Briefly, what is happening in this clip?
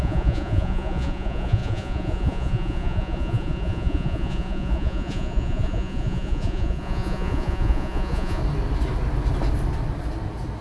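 Dubai Metro electric train heard from inside the carriage while it runs.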